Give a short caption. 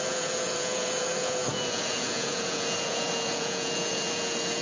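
Shop-Vac Pro wet/dry vacuum running with a steady whine and rush of air as the last of a rain jacket is sucked through its side inlet.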